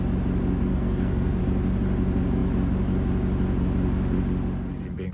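Maserati Quattroporte 4.2-litre V8 running at a steady idle, fading out about four and a half seconds in; a man's voice says a word near the end.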